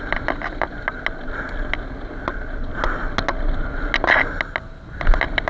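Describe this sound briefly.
Mountain bike riding down a dirt trail: a steady rush of tyre and trail noise, broken by many sharp, irregular clacks and rattles as the bike jolts over bumps.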